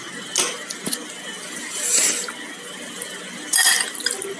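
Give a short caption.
Metal spoon clinking against a glass plate as topping is spread on bread slices.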